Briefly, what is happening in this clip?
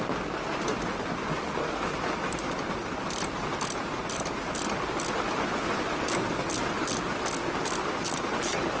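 Socket ratchet clicking as it is swung back and forth to undo a brake caliper carrier bolt. A few scattered clicks come first.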